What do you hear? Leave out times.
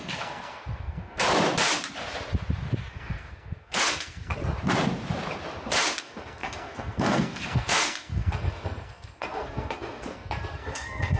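Shots from a Heckler & Koch MP5 rifle in .22 LR, fired semi-automatically one at a time.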